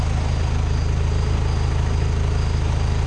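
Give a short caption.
4x4 pickup truck engine idling steadily: a deep, even drone that holds unchanged throughout.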